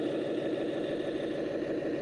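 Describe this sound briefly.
Simulated truck diesel engine running from the sound module of a radio-controlled MAN 8x8 model tipper truck, steady with slight rises and falls in pitch.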